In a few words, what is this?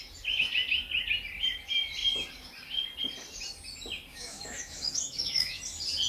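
bird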